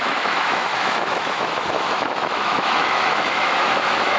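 Steady rush of wind over a motorcycle rider's camera microphone while riding, with the motorcycle's engine and surrounding road traffic underneath.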